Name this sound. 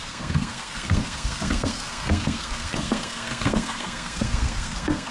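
footsteps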